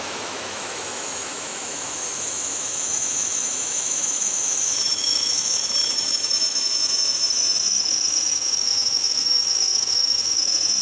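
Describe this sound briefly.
A sudden loud rush of air with high whistling tones, inside the sealed waiting room of an underground tunnel station, as a passing limited express train enters the tunnel and drives air through the station. The noise sets in abruptly, holds steady.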